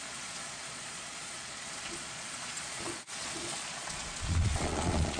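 Sliced potatoes and onion sizzling in hot olive oil in a frying pan, a steady hiss. About four seconds in, a wooden spoon stirring and pushing the slices around the pan adds louder scraping and rustling.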